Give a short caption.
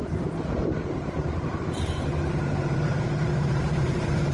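A commuter train approaching and passing close by.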